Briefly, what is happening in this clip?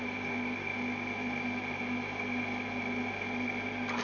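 Brother electric sewing machine running steadily as it stitches fabric, with a pulsing hum from the needle stroke.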